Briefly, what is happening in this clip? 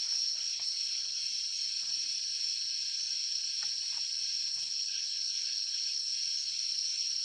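A steady, high-pitched chorus of insects, unbroken throughout.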